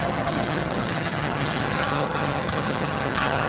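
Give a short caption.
Basketball game on a hardwood gym floor: the ball bouncing, sneakers giving short high squeaks, and players' voices echoing around the hall.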